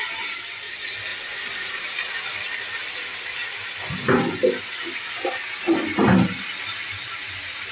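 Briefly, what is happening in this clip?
Water being poured into a metal kadai of simmering curry.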